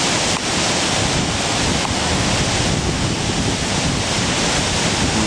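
Muddy flash-flood water pouring over the Zin waterfall into its rock plunge pool, a loud, steady rush of water. Wind buffets the microphone underneath it.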